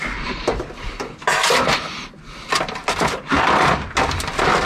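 Handling noise from a racing fuel cell's plastic jet pump assembly and its fuel hoses as they are moved about and set down on a steel bench: irregular rustling and scraping with light knocks. The loudest bursts come about one and a half seconds in and again near three-quarters of the way through.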